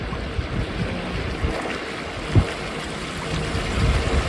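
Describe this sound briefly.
Small unmanned catamaran survey boat running toward the listener.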